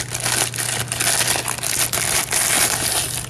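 Clear plastic wrap crinkling and crackling in quick, irregular bursts as it is pulled off a knife, dying down about three seconds in.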